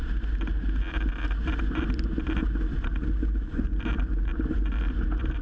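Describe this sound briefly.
Strong wind buffeting the microphone over a steady rush of water past the hull of a Melges 24 sailboat sailing fast through rough, windy water.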